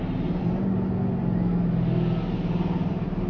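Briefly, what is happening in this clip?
Mercedes-Benz O530G Citaro C2 articulated city bus under way, heard from inside the passenger cabin: the engine and its Voith D864.6 automatic gearbox hum steadily, the pitch dipping and rising several times as the bus changes speed.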